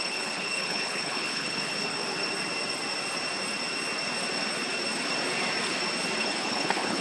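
Steady outdoor background hiss with a constant high-pitched whine running through it, and no distinct events.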